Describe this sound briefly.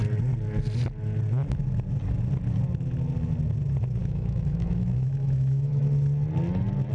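Jet ski engine running hard, its pitch falling and rising several times as the throttle is worked.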